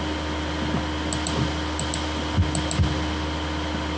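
Computer mouse clicks: three quick double clicks about a second apart, faint over a steady low hum, with two soft low thumps near the middle.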